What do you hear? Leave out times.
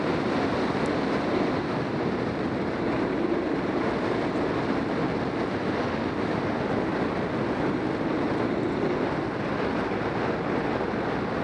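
Motorcycle engine running steadily while under way, mixed with wind rushing over the microphone.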